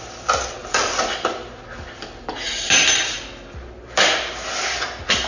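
A long cardboard box being opened and handled on a tabletop: a series of sharp scrapes and knocks, the loudest about two and a half seconds in.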